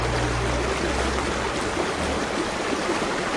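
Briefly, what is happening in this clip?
Steady rush of flowing stream water, with a few sharp clicks.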